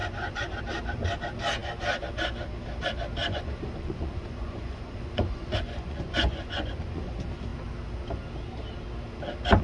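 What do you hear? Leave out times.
Steel hand scraper dragged across a wooden board in repeated, irregular strokes, a few of them sharper and louder, scraping off old glue that a sander was slow to cut.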